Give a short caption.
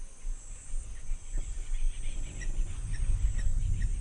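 Open-air field ambience.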